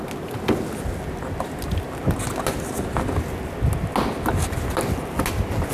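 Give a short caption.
Plastic wheel-well liner and push pins being pressed into place against the bumper: a string of sharp plastic clicks and knocks at irregular intervals, with handling rustle between them.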